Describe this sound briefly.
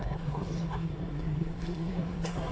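Steady engine and rolling rumble heard inside an airliner cabin while the plane moves along the runway on the ground, with a constant low drone and faint passenger voices in the background.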